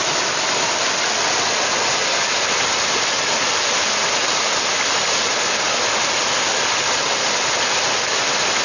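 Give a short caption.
Fountain jets shooting up and splashing down into a water basin: a steady, even rush of falling water.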